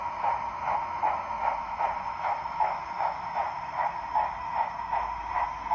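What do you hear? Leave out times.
On3-scale model of Rio Grande C-19 2-8-0 #340 running.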